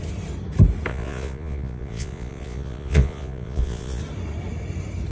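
Stacks of trading cards set down and tapped on a tabletop: a sharp knock about a second in, another a little after three seconds and a lighter one soon after, over a steady low hum.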